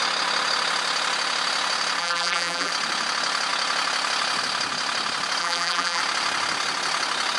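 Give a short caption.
Bucket truck engine running steadily at idle, with no change throughout.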